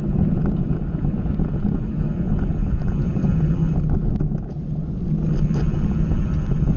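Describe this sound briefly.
Mountain bike riding fast along a dirt singletrack: a steady rumble of wind over the action camera's microphone and tyres rolling on the trail.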